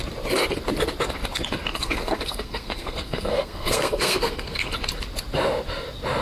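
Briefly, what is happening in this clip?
Close-miked eating of soft cabbage from scalding spicy broth: wet chewing and mouth clicks, broken by loud sucking slurps and quick panting breaths.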